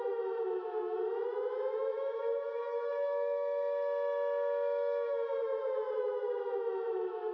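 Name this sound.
siren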